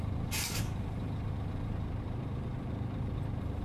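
Scania P360 dump truck's diesel engine running steadily, with one short, sharp hiss of compressed air from the air brakes about half a second in.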